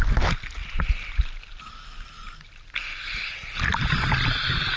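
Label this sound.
water splashing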